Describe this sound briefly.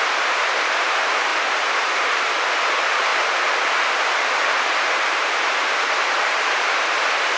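Waterfall tumbling down a rocky channel: a steady, loud rush of white water.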